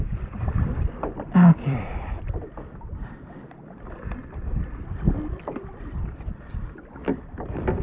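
Wind buffeting the microphone over choppy water lapping against a kayak hull, with scattered small knocks and splashes and a short louder thump about one and a half seconds in.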